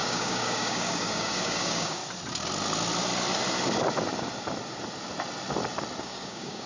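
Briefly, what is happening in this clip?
JCB 3DX backhoe loader's four-cylinder diesel engine running steadily under load as the front bucket pushes and levels loose soil, with a few brief drops in level.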